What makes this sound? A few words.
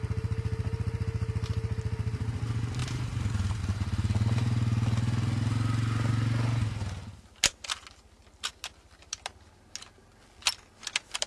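ATV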